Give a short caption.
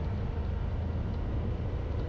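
Motorcycle on the move: a steady loud low rumble, with the engine note faintly rising and falling as the bike changes speed through bends.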